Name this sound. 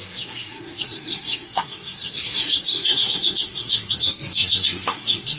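chicks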